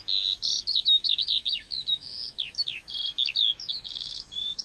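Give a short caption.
Lark singing a long, fast, unbroken run of high chirps and trills.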